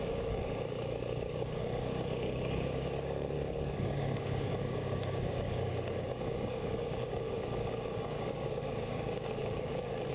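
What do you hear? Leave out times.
Old motorcycle engine running steadily while under way, heard from the bike itself.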